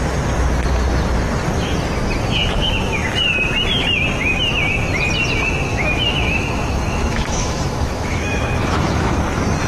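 A bird calling a quick run of about ten repeated down-slurred notes, roughly two or three a second, starting about two seconds in and lasting about four seconds, over a faint steady high hiss.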